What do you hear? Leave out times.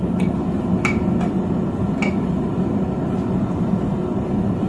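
Propane forge burner running steadily, a low rushing noise, with scattered sharp clicks and crackles over it.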